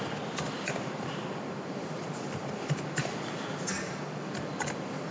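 A few faint, scattered keystrokes on a computer keyboard, about half a dozen single clicks spread over a few seconds, over a low room hiss.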